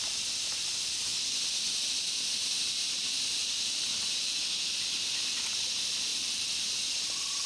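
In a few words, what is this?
insects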